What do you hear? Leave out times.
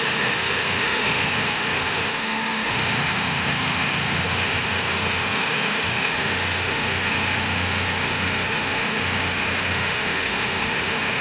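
Jigsaw running steadily, sawing through a laminate (Formica) countertop with a blade that cuts on the down stroke to keep the laminate from chipping.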